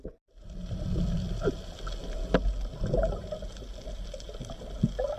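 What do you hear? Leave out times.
Underwater sound on a coral reef: a steady low rumble with many small scattered clicks and crackles.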